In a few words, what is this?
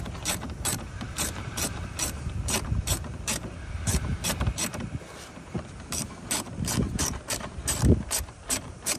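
ratchet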